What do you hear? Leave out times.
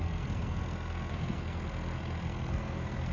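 John Deere 3010 tractor engine running steadily as the tractor is driven slowly about.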